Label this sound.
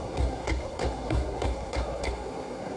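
hammer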